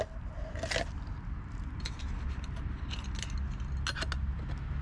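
Metal spoon clinking and scraping against the inside of a small metal camping pot as it stirs instant cappuccino, in scattered sharp taps. About four seconds in, the pot's metal lid is set on with a couple of clinks.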